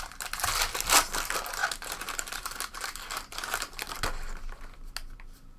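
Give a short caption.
A foil trading-card pack being torn open and crinkled by hand.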